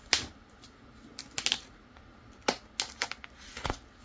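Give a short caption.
Plastic pocket pages of a 9-pocket card portfolio being handled and turned by a gloved hand.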